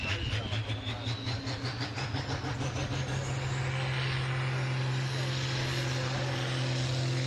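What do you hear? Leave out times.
Diesel farm tractor pulling a weighted sled at full throttle, its engine held at steady high revs while a high whine climbs steadily.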